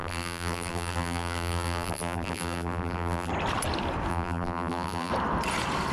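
Spinning reel being cranked to wind in a hooked fish, over a steady rushing noise, with a couple of sharp clicks about one and a half and three and a half seconds in.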